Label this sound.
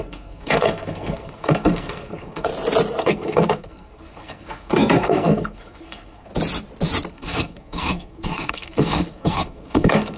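chipping hammer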